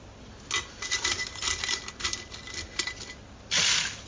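Brittle dehydrated chili peppers crackling and rustling as a gloved hand gathers them and packs them into a glass jar, with a string of small crackles and clicks and a louder rustle about three and a half seconds in.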